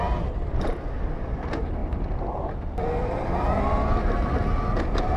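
Electric dirt bike motor whining under way, its pitch rising and dipping at the start and climbing slowly again from about two and a half seconds in as the bike gathers speed, over a low rumble of wind on the microphone.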